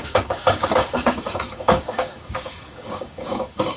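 Screwdriver working small screws out of the front of an old Salter parcel scale's metal housing: a run of irregular metal clicks and light scrapes, loudest in the first two seconds and thinning out after.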